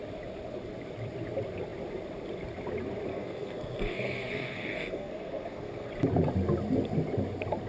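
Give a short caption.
Scuba diver breathing through a regulator, heard underwater through the camera housing.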